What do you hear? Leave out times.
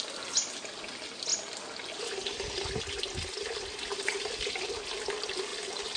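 Steady running water.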